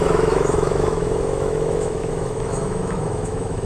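A car driving past close by, loudest at the start and fading away with a slowly falling pitch, over a steady low engine hum.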